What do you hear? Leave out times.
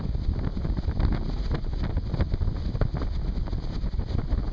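Wind buffeting the microphone of a motorboat under way, over the steady rush of its wake.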